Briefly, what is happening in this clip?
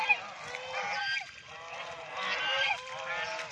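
A flock of white domestic geese honking, many short calls overlapping one another without a break.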